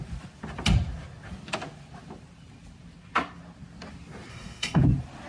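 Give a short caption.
A house door being opened, with a series of clicks and knocks from the latch and handling.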